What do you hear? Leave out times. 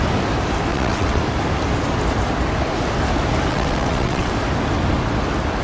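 Steady rush of wind and waves at sea.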